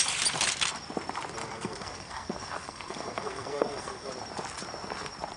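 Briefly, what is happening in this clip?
Horses' hooves clip-clopping at a walk on stone paving: irregular knocks from several hooves.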